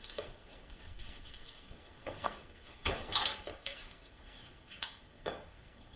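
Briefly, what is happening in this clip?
Scattered light clicks and short scrapes of hand work on a bare engine: a pick hook prying stuck rubber crankcase vent (PCV) hoses loose from their fittings.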